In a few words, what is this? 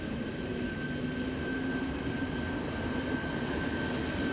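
electric train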